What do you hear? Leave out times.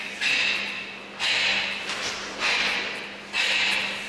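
A karateka's sharp, forceful exhalations, one with each technique of a kata, about a dozen at uneven spacing.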